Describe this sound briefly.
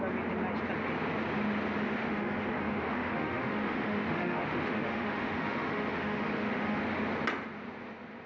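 Steady, loud drone of ship's engine-room machinery running, with a constant low hum.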